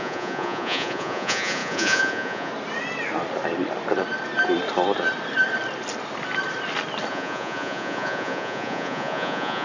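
Macaques calling with short rising squeaks and wavering coos about the middle, among rustles and clicks.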